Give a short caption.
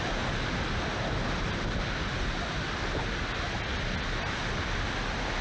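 Ocean surf breaking, with wind buffeting the microphone, broken by a few very short dropouts.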